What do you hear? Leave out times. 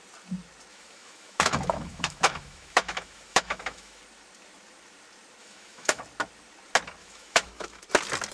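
Dry woven bamboo and old wooden poles being handled and pulled apart.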